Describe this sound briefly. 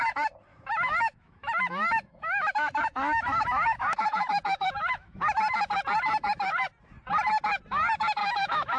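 A large flock of snow geese calling: a dense, continuous chorus of many overlapping high-pitched honks and yelps, broken by a few brief gaps.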